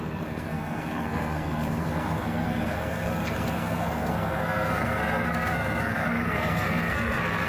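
Propeller engine of an approaching seaplane, a steady drone that grows gradually louder, with its higher engine tones building in the second half, over wind and water noise.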